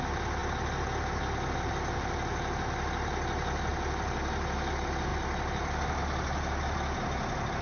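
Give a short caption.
A few sharp clicks and knocks.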